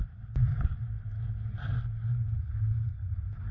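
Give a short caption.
Strong wind buffeting a GoPro Hero3 camera's microphone.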